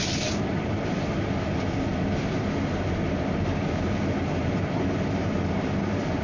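Steady low rumble of a kitchen range-hood fan and a lit gas stove burner. A loud hiss cuts off suddenly under half a second in.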